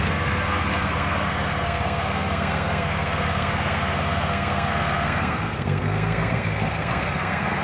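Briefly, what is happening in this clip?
Small vintage farm tractor engine running as the tractor drives and works its front-end loader, its pitch rising and falling several times with throttle and load.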